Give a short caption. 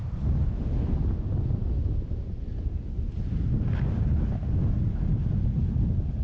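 Wind rumbling on the microphone as a splitboard rides down snow.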